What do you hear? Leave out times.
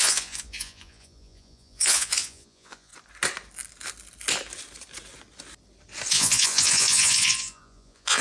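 Aluminium Nespresso coffee capsules clattering and clinking into a glass bowl in a series of short pours, with quiet gaps between them.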